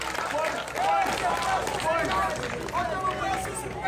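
People's voices speaking and calling out, at times over one another.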